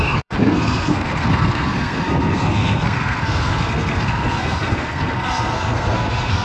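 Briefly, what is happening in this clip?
Sur-Ron electric dirt bike being ridden over grass and dirt: continuous rushing wind and riding noise.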